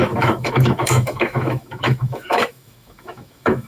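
A ratcheting hand screwdriver clicking in quick runs as screws are turned into a plastic cart shelf, with a short pause before a few more clicks near the end.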